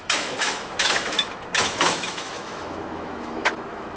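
Spring-assisted metal-mesh ramp gate on a pickup being swung up shut: a quick series of sharp metal clanks and rattles over the first two seconds, then one sharp click near the end as it is pushed closed.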